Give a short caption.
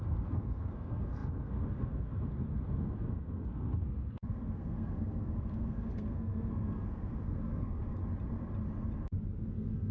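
Road noise inside a moving car's cabin: a steady low rumble of tyres and engine.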